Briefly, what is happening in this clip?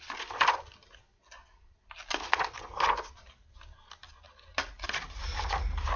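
Rustling, crinkling handling noises with scattered clicks as a picture book is handled and opened.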